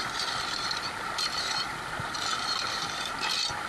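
Gravel and sand being tipped and scraped onto a sluice box: a handful of short, scratchy rattling bursts over a steady rush of river water.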